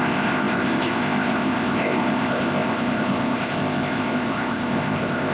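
Steady machine hum and hiss with faint voices in the background, and a couple of light clicks.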